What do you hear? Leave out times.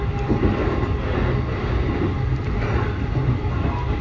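JR Keihin-Tohoku Line E233-series electric commuter train running along the track, heard from inside the front car: a steady low rumble of wheels on rail with a few clacks from the wheels.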